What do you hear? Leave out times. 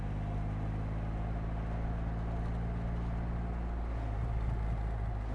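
Triumph Rocket 3's 2.5-litre inline three-cylinder engine and exhaust running under way on the road.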